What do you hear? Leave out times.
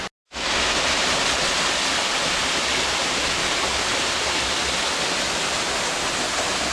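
Small waterfall pouring into a rock pool.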